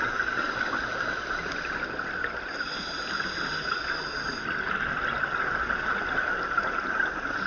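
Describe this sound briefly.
Underwater ambience picked up through a dive camera housing.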